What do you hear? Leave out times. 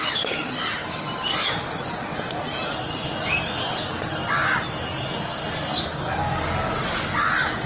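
Metal spatula stirring and scraping around a metal kadai of thick, milky palm-fruit pudding, in irregular strokes with a few sharp clinks against the pan.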